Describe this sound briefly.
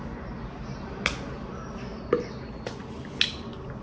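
Hands slapping and tapping against each other during sign language: about half a dozen short, sharp claps.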